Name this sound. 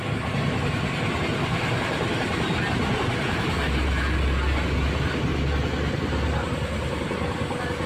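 rumble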